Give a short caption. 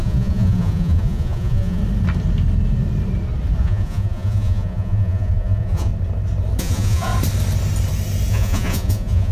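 MAN Lion's City city bus heard from inside, with a steady low engine and road rumble as it drives, easing off as it slows.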